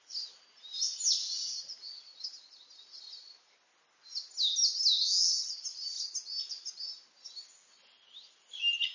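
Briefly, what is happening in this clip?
Small songbirds chirping and singing in runs of quick, high notes, phrase after phrase with short pauses between.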